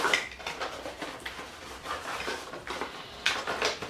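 Irregular rustling and light clattering of cardboard packaging and the things inside it being handled, loudest right at the start and again near the end.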